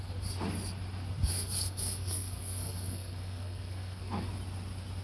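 C11 steam locomotive moving slowly at walking pace, with irregular puffs of hissing steam over a steady low hum. A knock comes about one and a half seconds in and a sharp click near the end.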